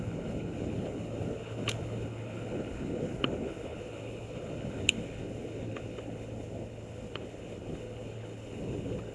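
Road and wind rumble from a camera riding along a city street, with a steady low hum and four short sharp clicks or rattles, the loudest about four and a half seconds in.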